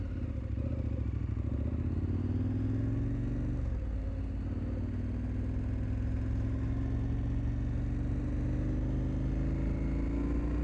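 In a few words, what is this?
motorcycle engine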